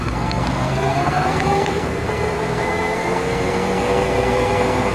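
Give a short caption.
Suzuki GSX-R1000 K1's inline-four engine heard from a camera on its fairing while the bike rolls at low speed.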